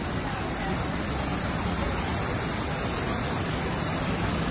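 Steady rushing of fast floodwater running through a street, with heavy rain, an even unbroken hiss.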